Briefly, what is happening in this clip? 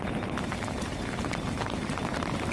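Rain falling on wet bush.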